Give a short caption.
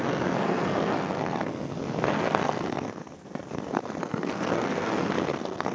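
Helicopter in flight heard from inside the cabin: a steady, loud rush of engine and rotor noise mixed with wind buffeting the microphone.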